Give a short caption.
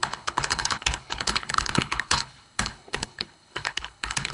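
Fast, irregular typing on a Logitech G915 low-profile mechanical keyboard with brown tactile switches: a quick clatter of key clicks.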